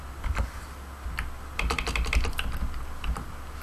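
Computer keyboard being typed on: scattered keystrokes, a quick run of key presses about two seconds in and a louder click just before the end, over a low steady hum.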